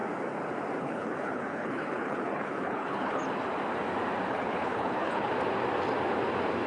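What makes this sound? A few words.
train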